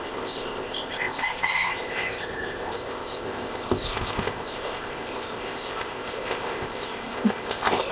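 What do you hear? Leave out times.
Honeybees buzzing steadily, a low even hum around an open five-frame hive.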